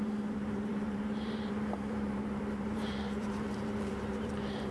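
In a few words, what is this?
engine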